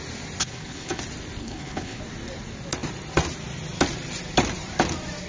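Heavy butcher's cleaver chopping through raw chicken onto a wooden log chopping block: about eight sharp, irregularly spaced chops.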